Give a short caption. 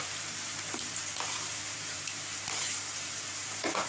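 Mayonnaise being scraped out of a plastic tub onto diced salad in a bowl.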